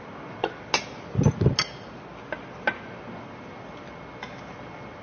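Metal spoon and chopsticks clicking against bowls and side-dish plates in a scattered run of sharp clinks, busiest between a half and one and a half seconds in, with a dull thump about a second in.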